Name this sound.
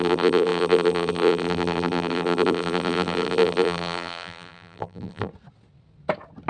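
jigsaw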